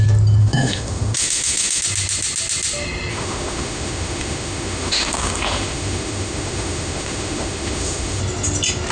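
Gas stove burner igniter clicking rapidly, about eight clicks a second for a second and a half, after a low rumble at the start. A few light metal clinks follow near the end.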